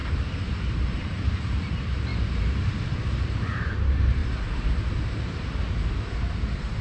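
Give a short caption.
City ambience: a steady low rumble of traffic and wind on the microphone.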